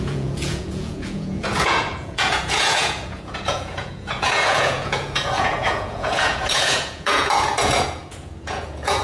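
Dishes and cutlery clattering and clinking as someone rummages through a rack of plates, bowls and utensils, in an irregular string of knocks over several seconds.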